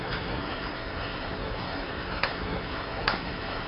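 Two light clicks of small plastic toy saucers being set down on a school desk, over a faint steady hiss.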